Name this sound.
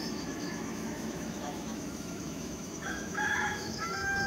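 rooster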